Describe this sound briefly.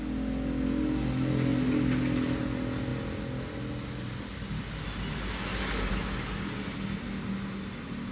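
Road traffic passing close by: car, van and motorcycle engines with tyre noise.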